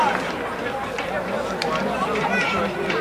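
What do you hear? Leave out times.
Scattered, distant shouts and calls of footballers and spectators during play, quieter than ordinary speech.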